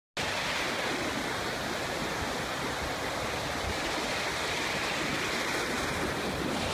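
Surf: waves breaking and washing up on a sandy beach, a steady rush of water that cuts in suddenly just after the start.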